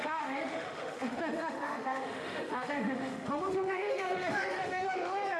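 Many voices talking over one another: loud party chatter, with no single speaker standing out.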